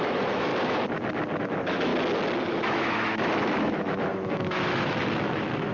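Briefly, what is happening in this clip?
Heavy anti-aircraft gunfire from a carrier's guns, a dense continuous barrage of shots and explosions.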